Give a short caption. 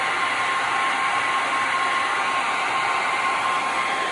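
Handheld heat gun blowing steadily over wet epoxy resin, used to spread the white resin into lacy wave cells.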